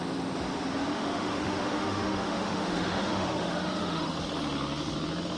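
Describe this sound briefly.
Nissan Patrol GU (Y61) engine working under load as the four-wheel drive climbs a rocky hill.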